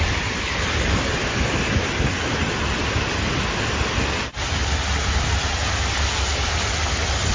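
Fountain water cascading and splashing down stepped stone channels: a steady rushing hiss with a low rumble underneath. It breaks off for an instant about four and a half seconds in.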